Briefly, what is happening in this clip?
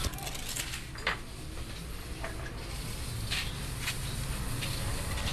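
Black adhesive tape being pulled and pressed onto the edge of plastic mesh.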